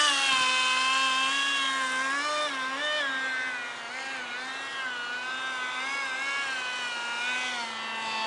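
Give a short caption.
Motor of a radio-controlled foam Alpha Jet model, whining with a pitch that rises and falls constantly as the throttle is worked.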